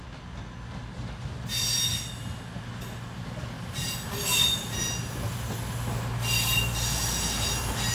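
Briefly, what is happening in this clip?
CrossCountry Voyager diesel multiple unit passing on curved track, its underfloor diesel engines giving a steady low hum while the wheel flanges squeal against the rails again and again in high-pitched bursts.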